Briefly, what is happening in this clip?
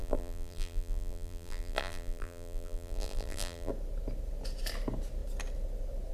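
Carving knife cutting into a basswood block by hand.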